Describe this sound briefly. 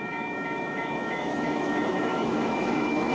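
Railroad grade-crossing bell ringing steadily with the gates down.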